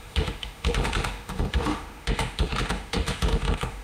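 Computer keyboard being typed on: a quick, uneven run of keystrokes.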